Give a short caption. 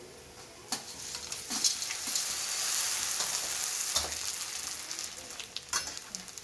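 Sun-dried crisps (vathal) frying in hot oil in a steel kadai, sizzling hard as a fresh batch goes in and puffs up, while a metal ladle stirs them, clinking and scraping against the pan a few times.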